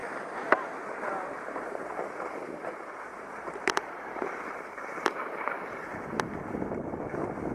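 Steady hiss of edges scraping over packed snow while sliding downhill, with wind on the microphone. Several sharp clicks or knocks break through it: one about half a second in, a quick pair near the middle, and a few more later.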